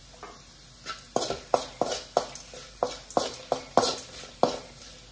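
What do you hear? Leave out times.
Steel spoon scraping and clinking against an aluminium kadai while stirring a tempering of peanuts, red chillies and turmeric in hot oil, over a faint sizzle.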